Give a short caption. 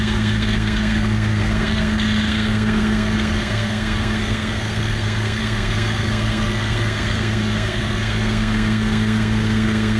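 Biplane's piston engine and propeller droning steadily in cruise, with a rush of air over the wing-mounted microphone.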